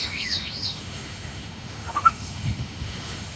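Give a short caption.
Birds calling.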